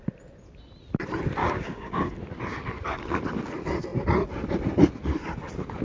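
A large dog panting and rolling on its back in the snow, with snow crunching under it, starting about a second in.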